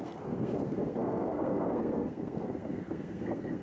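Wind buffeting the microphone of a camera on a moving bicycle: a loud, low rushing noise. A faint, thin, steady high tone comes in near the end.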